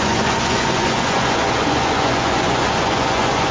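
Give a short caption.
Fountain water jets splashing into a pool, a steady rush of water.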